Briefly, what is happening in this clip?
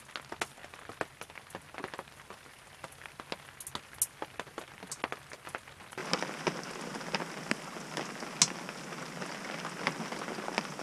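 Rain.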